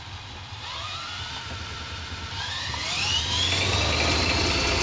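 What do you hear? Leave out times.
DeWALT DCD999 cordless drill in high gear, spinning against a disc-brake dyno.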